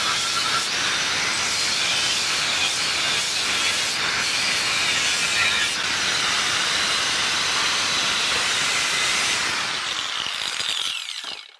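Corded power tool cutting through the steel wall of an old water-filled gas bottle to take its top off: a steady hissing grind that dies away about ten and a half seconds in, followed by a single short click.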